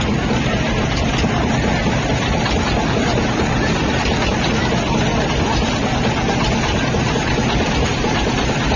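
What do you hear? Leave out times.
A boat's engine running steadily, heard from on board as the boat moves along the river.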